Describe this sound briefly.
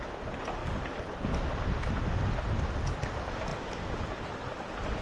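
Steady rain during a thunderstorm, with scattered drop impacts close by and a heavy low rumble of wind gusting on the microphone.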